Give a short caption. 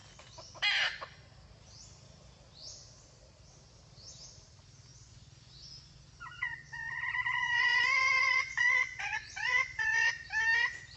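Junglefowl hen calls: two bouts of rapid, repeated clucking notes.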